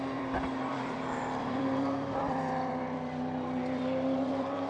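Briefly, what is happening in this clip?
Racing car engine, the MARC Ford Focus's 5.0-litre Ford Coyote V8, running hard at racing speed, its note falling and rising through braking and gear changes.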